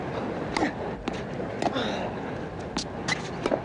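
Tennis ball being struck by rackets and bouncing on a hard court during a baseline rally. The hits are sharp pops, the first two about a second apart, then a quicker run of three near the end, over a low crowd murmur.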